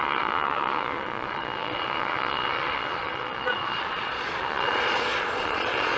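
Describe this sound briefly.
Embraer regional jet's twin rear-mounted turbofans on landing approach, passing close with gear down.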